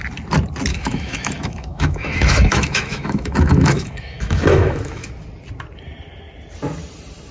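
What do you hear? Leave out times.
A door being unlocked and opened: a bunch of keys jangling as the key works in a doorknob lock, the lock and knob clicking.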